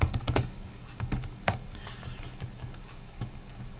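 Computer keyboard typing: a quick run of keystrokes at first, then scattered single key presses.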